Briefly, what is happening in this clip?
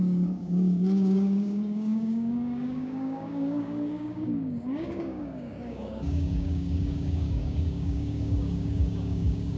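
Porsche 911 GT3 Cup race car's flat-six engine, loud, revving up and dropping in pitch as it shifts gear and drives past, again and again.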